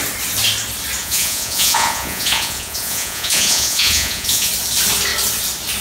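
A handheld shower head sprays water onto a golden retriever's wet coat, with irregular splashes as hands rub the fur. The sharpest splash comes about one and a half seconds in.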